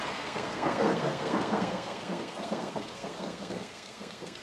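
Heavy rain pouring steadily, swelling a little about half a second in.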